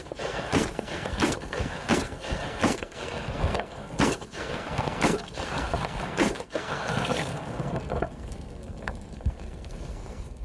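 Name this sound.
shotgun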